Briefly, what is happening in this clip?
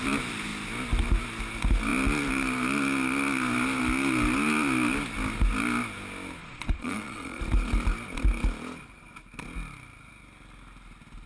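Dirt bike engine revving up and down as it rides a rough trail, heard from on board, with sharp knocks and thuds from the bumps.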